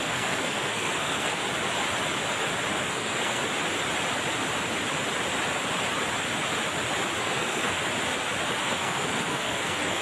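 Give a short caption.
Steady, even hiss of gas rushing through the unloading line and valves of a liquid oxygen tank trailer during unloading, unchanging throughout.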